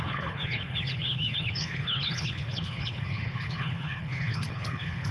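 Birds chirping and calling, many short quick notes throughout, over a steady low hum.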